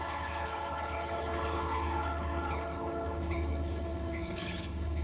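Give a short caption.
Norfolk Southern diesel freight locomotive blowing its horn as it approaches the grade crossing.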